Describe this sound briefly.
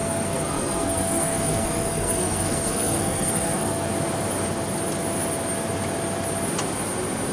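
Steady drone of heavy machinery and vehicles on a construction site.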